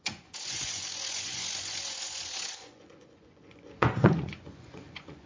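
Ratchet wrench zipping steadily for about two seconds as the oil drain plug on a Yamaha PW50's engine case is spun out, then a single sharp clack about three and a half seconds in.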